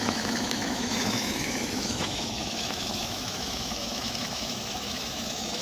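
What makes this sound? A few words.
running water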